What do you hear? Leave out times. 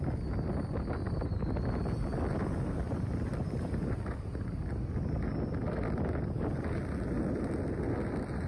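Strong wind buffeting the microphone, a loud irregular rumble, with the sea washing at the shoreline beneath it.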